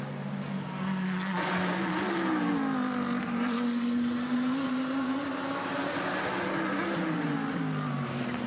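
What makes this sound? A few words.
race car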